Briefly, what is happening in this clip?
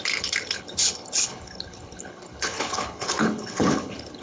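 Aerosol spray paint can hissing in about six short bursts, with sharp clicks and rattles between them.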